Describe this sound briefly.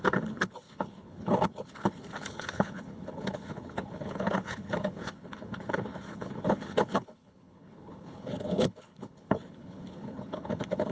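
Scissors snipping through a sheet of paper pattern in a run of short, crisp cuts, with the paper rustling as it is turned.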